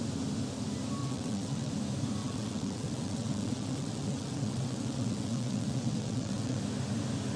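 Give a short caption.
Steady background hiss with a low hum underneath: room tone from the recording microphone, with no other sound standing out.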